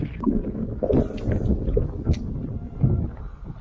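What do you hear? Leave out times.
Wind rumbling on the microphone, with a few sharp knocks scattered through it.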